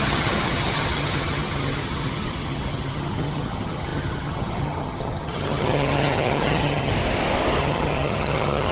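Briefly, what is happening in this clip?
Surf breaking steadily on a sandy beach, mixed with wind rumbling on the microphone.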